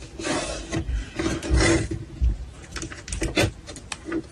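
Hands rubbing and pressing down paper masking tape along the edge of a sheet on a clipboard: soft brushing strokes with a few light knocks, the sharpest one about three and a half seconds in.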